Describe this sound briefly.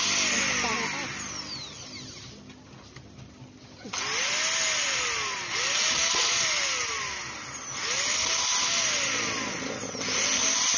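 Black & Decker corded electric drill run in short trigger bursts, boring into blue plastic pipe.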